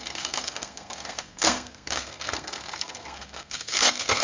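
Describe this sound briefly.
Crunchy crackling and popping of plastic 3D prints being peeled off a flexible Creality printer build sheet. It comes in several bursts of crackle and clicks, with short silent gaps between the clips.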